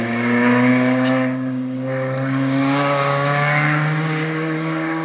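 Chevrolet Cobalt SS with its electric exhaust cutout open, heard from far off across the canyon: the engine note climbs under hard acceleration, drops at a shift about a second in, climbs again and then settles lower near the end.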